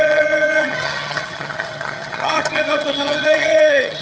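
A man's voice shouting two long, drawn-out parade drill commands to a police squad in formation. The first call is held for about a second; the second starts about two and a half seconds in and is held, rising slightly, to the end.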